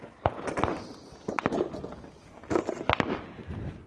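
Several pistol shots fired at irregular intervals, some in quick pairs.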